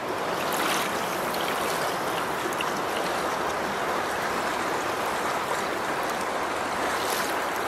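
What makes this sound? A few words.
river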